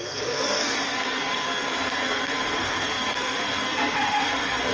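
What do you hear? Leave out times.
Electric bike conversion kit motor spinning up.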